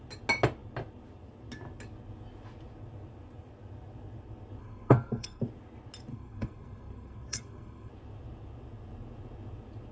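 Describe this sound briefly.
A metal spoon clinking and tapping against a small glass bowl while oyster sauce and soy sauce are scooped and mixed into a stir-fry sauce. Sharp clinks come in scattered clusters.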